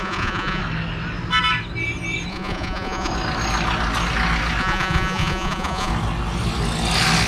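Street traffic of motorcycles and motorcycle rickshaws with their engines running steadily. A short horn toot sounds about a second in, and a vehicle passes close near the end.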